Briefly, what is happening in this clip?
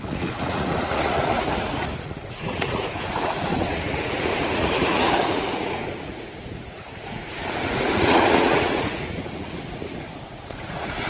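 Small waves breaking and washing up a sandy shore.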